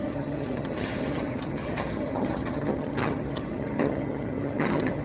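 A steady low engine drone with a few short, light knocks about a second apart over it.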